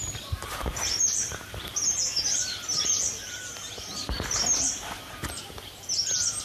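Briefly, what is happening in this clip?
Several birds chirping and calling in trees: quick high chirps throughout, and a run of short sliding whistled notes repeated lower down. There are a few dull thumps.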